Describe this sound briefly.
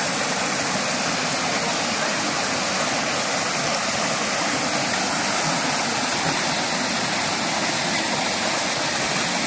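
Small mountain brook splashing over rocks and little cascades: a steady rushing of water.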